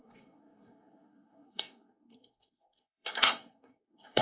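Small clicks and knocks of hand tools being handled at a fly-tying bench: a single sharp click about two seconds in, then two louder knocks about a second apart near the end.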